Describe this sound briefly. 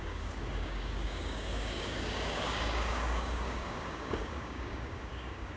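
Road traffic.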